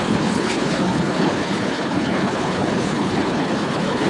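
Steady low rumbling room noise in a meeting room, with no speech.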